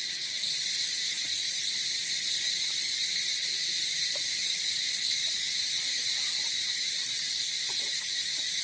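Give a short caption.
Steady, high-pitched chorus of forest insects, unbroken and even throughout.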